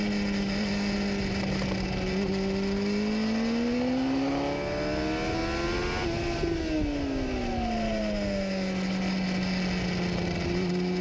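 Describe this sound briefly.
Kawasaki ZX-10R's inline-four engine, heard from on board while ridden hard on track.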